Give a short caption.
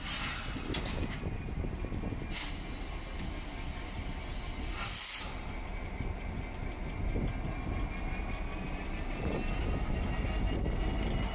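Class 66 diesel freight locomotives running past with wagons: a steady low engine and wheel rumble, broken by short sharp clatters and wheel squeals in the first part.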